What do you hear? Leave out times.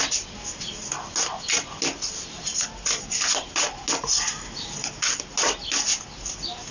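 A deck of tarot cards being shuffled by hand, the cards slapping and flicking against each other in a faint, irregular run of short clicks.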